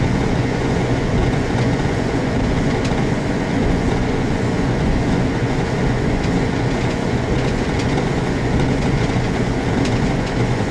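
Clothes dryer converted to a heat pump dryer running: the dryer's drum and blower with a dehumidifier compressor working, a steady mechanical hum. The sound dips for a moment near the end, and a few light clicks follow.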